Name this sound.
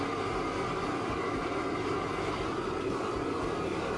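gas burner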